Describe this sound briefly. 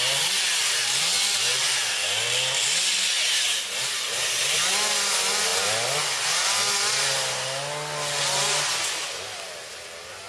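Two-stroke chainsaw running.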